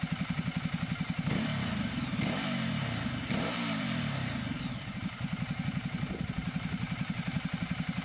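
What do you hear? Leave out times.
Ducati Multistrada 1200's twin-cylinder engine idling, blipped in short revs a few times.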